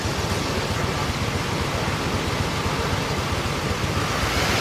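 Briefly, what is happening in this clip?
A steady low engine hum.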